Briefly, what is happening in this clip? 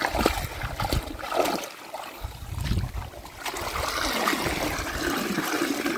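Muddy water splashing and trickling as a mesh scoop net is swept through shallow water and lifted, the water draining out through the mesh in irregular rushes.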